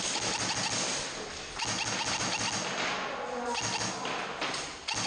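Airsoft guns firing several short, rapid bursts of shots.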